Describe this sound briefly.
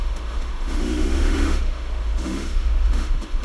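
Dirt bike engine revving up and falling back over and over as it is ridden.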